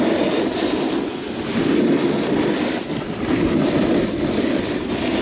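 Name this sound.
wind and snow sliding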